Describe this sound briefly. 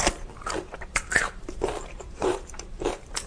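Close-miked mukbang eating sounds: biting and chewing of spicy braised beef feet, a dense run of irregular wet clicks and crunches.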